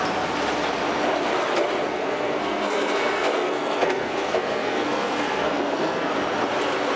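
Steady loud machinery noise of hydraulic riveting equipment on a vehicle chassis line, with a few light clicks, about three or four in all, over the first half.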